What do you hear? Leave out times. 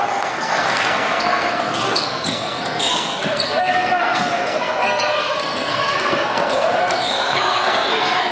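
Basketball bouncing on a hardwood gym floor during play, with voices of players, coaches and spectators going on throughout, echoing in a large hall.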